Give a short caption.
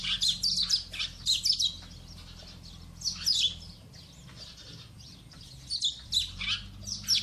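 Sparrows chirping: a busy, near-continuous run of short, high chirps, with brief pauses.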